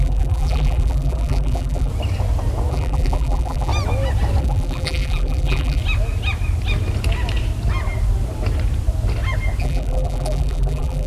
Whitepark Bay, Northern Ireland - An unbelievably calm day, springtime activity in the natural amphitheater
At this jagged promontory in the stunning Northern Ireland coastline the cliffs and bare rocks form a natural amphitheater that gives the soundscape a reverberant quality it would not have in the open. On this unbelievably warm, calm day it creates a very special atmosphere. Gulls, eider ducks, oystercatchers, rock pipits, cormorants and people all contribute. The distant shouts are an extreme sports group (Aquaholics) that leap off cliffs into the sea below. The rather sinister bass is a helicopter for wealthy tourists to see the view from above. They regularly fly over but even when on the ground the drone, 5km away, is constant and never stops.